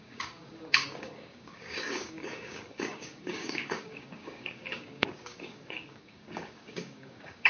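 Close-up mouth sounds of a person biting and chewing juicy watermelon, with irregular sharp clicks throughout, the loudest about half a second in and near the end.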